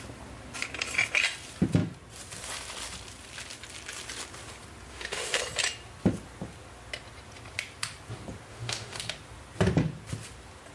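Handling noise from a wireless microphone set being unpacked and readied: scattered clicks, light clinks and knocks as the aluminium mic handsets and receiver are picked up and set down, with a few louder thumps and brief rustling.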